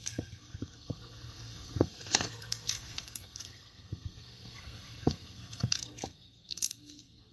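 Glossy slime squeezed and pulled apart in the fingers, giving irregular sticky clicks and pops, with clusters about one and a half to two and a half seconds in and again near the end.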